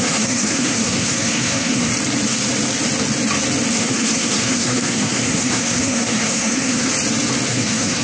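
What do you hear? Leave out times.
Chicken and red onion rings sizzling in a frying pan as they are stirred, a steady hiss over a steady low hum.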